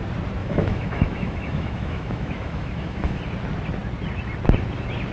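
Steady hiss and hum of an old optical film soundtrack, with faint high chirps like distant birds and a couple of soft knocks about a second in. One sharp, very short click comes near the end and is the loudest thing.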